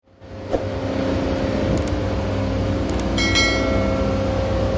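Steady drone of running York air-cooled chillers, their compressors and condenser fans humming with a steady mid-pitched tone, after a brief dropout near the start.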